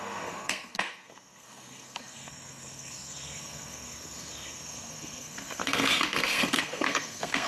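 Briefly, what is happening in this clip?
A run of sharp clicks and handling noises, likely a Leatherman Super Tool multitool being handled.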